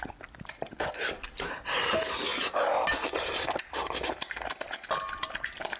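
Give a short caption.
Close-miked eating of braised fish: chewing, sucking and lip smacks, with chopsticks clinking against a metal bowl and plate, a few clinks ringing briefly.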